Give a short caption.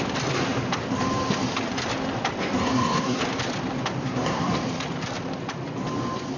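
High-speed laser printer running with a high-capacity side paper feeder, sheets being drawn in and printed in a continuous rush of paper and mechanism noise.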